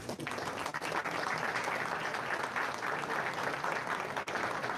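An audience applauding, the clapping breaking out about half a second in and going on steadily.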